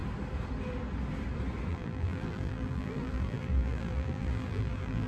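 Heritage railcar pulling away from the station platform: a steady, even rumble with faint running tones that holds level throughout.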